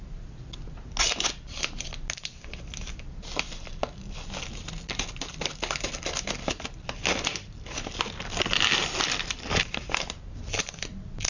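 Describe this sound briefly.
Thin plastic bags and packaging crinkling and rustling as they are handled and opened, in repeated bursts, with small clicks and taps from biscuits and plastic parts.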